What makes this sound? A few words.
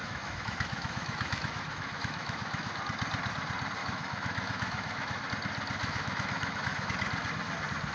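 tractor engine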